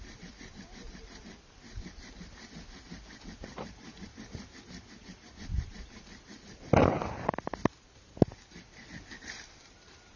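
Pruning of a leafy bush: stems being cut and snapped, with the foliage rustling. A loud rustle about six and a half seconds in is followed by several sharp snaps.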